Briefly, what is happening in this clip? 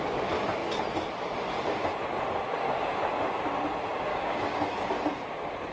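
Passenger express train's coaches passing at speed, a steady rush of wheels on rail running over the rail joints.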